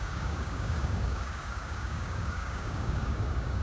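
Steady wind: a deep rumble with a hiss over it, even throughout.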